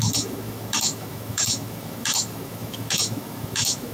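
Computer mouse clicking in a steady run, about one faint click every two-thirds of a second, re-clicking a button again and again.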